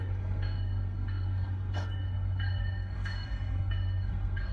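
Warning bell ringing in regular on-off pulses, about every half second, over a steady low rumble as an MBTA F40PH-3C diesel commuter train approaches the station.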